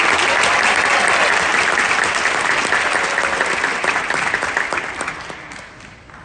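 Audience applauding, a dense clapping that fades away about five to six seconds in.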